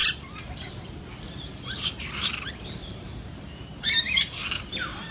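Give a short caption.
Aviary birds calling in short, sharp squawks and chirps, some sweeping up or down in pitch. The calls come irregularly.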